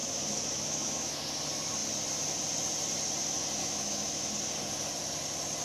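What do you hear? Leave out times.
Steady mechanical hum with a constant high-pitched hiss over it, the hiss dipping briefly a few times.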